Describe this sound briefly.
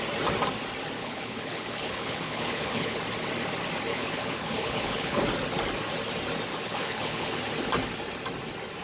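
JCB backhoe loader's diesel engine running steadily, heard from inside the cab while the backhoe arm and bucket are worked, with a few short knocks along the way.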